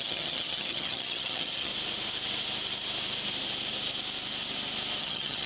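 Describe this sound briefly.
Coffee huller running under load while dry coffee beans are fed through it, with a steady, even rushing hiss of beans and husks being rubbed apart, over a small stationary engine running steadily.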